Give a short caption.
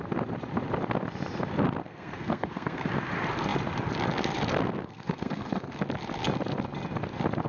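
Gusty wind buffeting the microphone while riding a bicycle: a steady rush with uneven louder gusts.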